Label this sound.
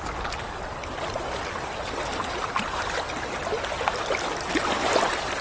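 water on hull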